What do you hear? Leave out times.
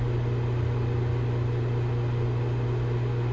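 Axial cooling fan running steadily: a constant low hum with an even airflow hiss. It has been switched on through a contactor by a thermostat set to cut in at 30 °C, and it is cooling the sensor.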